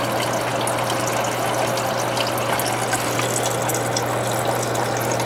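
Water from a circulating pump's return hose rushing steadily into a bucket reservoir, with a steady low hum underneath.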